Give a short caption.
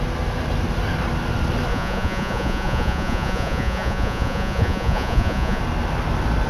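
Steady running noise of an electric train at speed, heard from inside the passenger car: an even low rumble of wheels and motors with no break.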